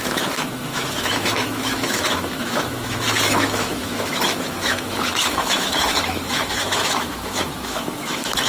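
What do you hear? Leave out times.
Irregular rustling and crinkling of the nylon cover of a Cat's Meow cat toy as its battery-driven wand moves underneath and a cat steps on it.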